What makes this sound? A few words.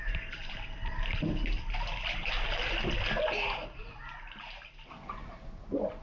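water splashing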